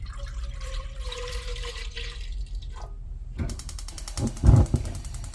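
Milk pouring from a plastic jug into an empty pot, a steady splashing stream. About three and a half seconds in, a gas hob's spark igniter starts clicking rapidly and evenly as the burner knob is turned to light it, with one thump partway through.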